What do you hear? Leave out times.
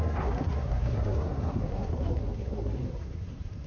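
Thunder rumbling over rain.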